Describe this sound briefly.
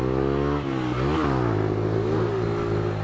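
Motorcycle engine running steadily while riding.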